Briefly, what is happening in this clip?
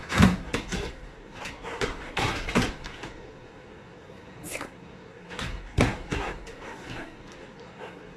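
German Shepherd making short, excited vocal bursts with some whimpering as it plays rough with a hand.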